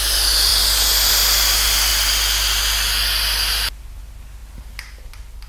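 Long, steady breathy hiss of vaping, vape vapour being blown into the set for smoke effects; it stops abruptly about three and a half seconds in.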